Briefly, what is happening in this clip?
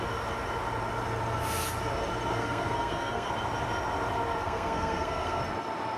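Class 66 diesel-electric locomotive passing with its two-stroke diesel engine running, joined by steady, high-pitched wheel squeal from the rails.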